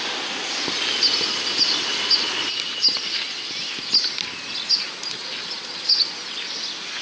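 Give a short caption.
Open-air background hiss with small birds chirping again and again in short high notes.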